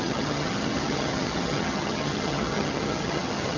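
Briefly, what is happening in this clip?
Jet airliner engines running, a steady loud rumble and rush of noise.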